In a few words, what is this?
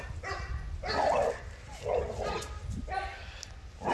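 dog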